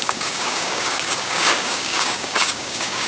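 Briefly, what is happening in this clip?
Soft rustling of someone moving on dry leaves and bedding.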